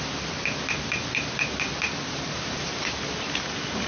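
A quick run of about seven light taps, each with a short ring, four or five a second, then one more tap about a second later, from a small glitter vial tapped by hand as its glitter is shaken out.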